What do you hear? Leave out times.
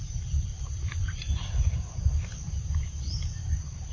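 Steady high buzzing of insects, with a steady low rumble underneath.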